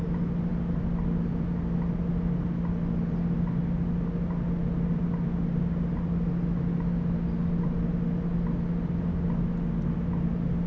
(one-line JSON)
{"title": "Thielenbruch, Köln, Deutschland - station ambience", "date": "2019-03-20 18:55:00", "description": "terminal stop of tram lines 3 and 18, station hall ambience, a train is arriving\n(Sony PCM D50, Primo EM172)", "latitude": "50.98", "longitude": "7.09", "altitude": "63", "timezone": "Europe/Berlin"}